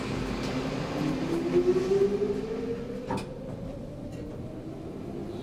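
Traction elevator running in its shaft, a 2012 SMW unit. A steady machine hum gives way to a whine that rises in pitch for about two seconds and then levels off, with a single click partway through.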